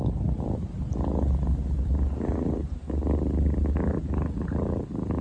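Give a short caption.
A kitten purring close up, a low steady rumble that swells and dips in a slow rhythm.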